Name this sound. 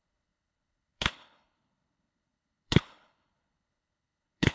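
pistol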